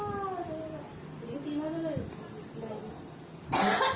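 Two short, high-pitched voiced calls, each rising and then falling in pitch, followed near the end by a loud cough in two bursts.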